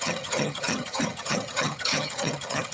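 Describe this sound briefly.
Sewing machine for boat rope running and stitching through braided rope, its needle striking in a fast, even rhythm.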